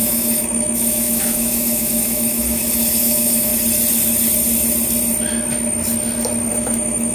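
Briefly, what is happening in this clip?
Wood lathe running at low speed with a steady motor hum and a faint high whine.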